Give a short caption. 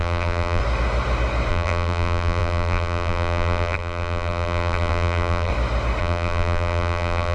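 Pipistrel Virus light aircraft's Rotax 912 flat-four engine and propeller running steadily, with a fast, even throb.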